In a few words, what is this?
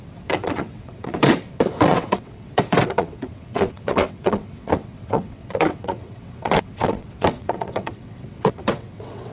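plastic bins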